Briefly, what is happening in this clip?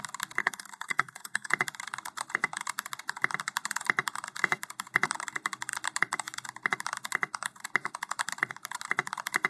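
Steady, fast typing on an Ikki Aurora 68 mechanical keyboard fitted with lubed JWICK Aloe tactile switches, an FR4 plate and KAT Alpha keycaps: a rapid run of key presses.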